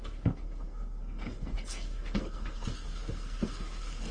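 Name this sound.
handling noise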